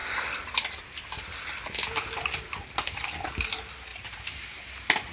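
A beagle chewing a bone, with irregular crunching clicks and cracks and one louder crack late on.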